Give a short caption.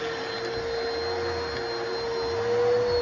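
Upright vacuum cleaner running with a steady motor whine while its brushroll crunches and crackles through small pink plastic bits on carpet. The crunching comes and goes in bouts as the vacuum passes over the debris.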